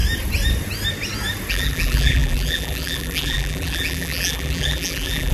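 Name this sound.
birds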